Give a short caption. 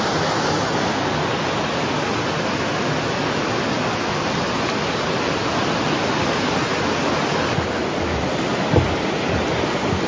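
Steady rush of the Soča river's rapids running over a rocky bed.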